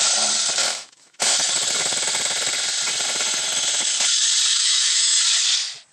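Corded electric drill boring into the wall at the window frame with a fast hammering rattle, in two runs: a short one of about a second, then a longer one of about four and a half seconds.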